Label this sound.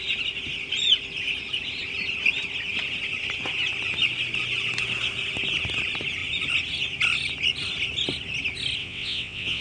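chicks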